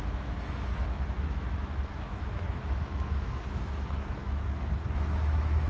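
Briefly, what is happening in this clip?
Wind buffeting the microphone.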